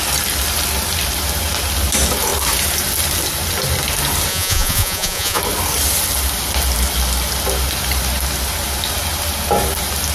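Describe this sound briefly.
Spinach and gram-flour kofta balls deep-frying in hot oil in a kadhai: a steady sizzle full of small crackles, with the scrape and ticks of a wooden spatula turning them.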